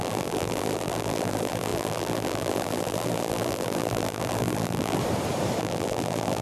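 Rough sea surf breaking on the beach in a steady wash, with wind buffeting the microphone.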